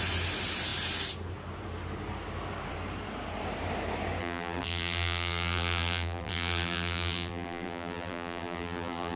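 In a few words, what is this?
spray gun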